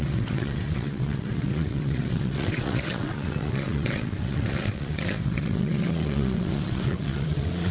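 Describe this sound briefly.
Dense stream of motorcycles, mostly cruisers, rumbling past at low speed in a steady mass of engine noise.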